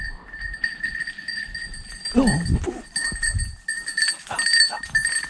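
Hunting dog's collar bell ringing steadily with a high, pulsing jangle.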